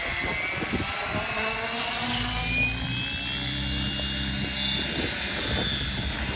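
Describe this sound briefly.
Align T-Rex 700X electric RC helicopter spooling up.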